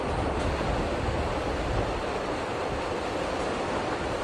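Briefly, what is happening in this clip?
Heavy rain pouring down in a steady roar.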